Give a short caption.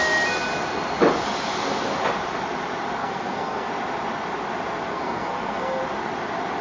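Steady hum inside a standing 733-series electric train.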